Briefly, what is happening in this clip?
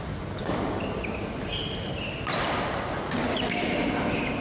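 Badminton rally: sharp racket strikes on the shuttlecock.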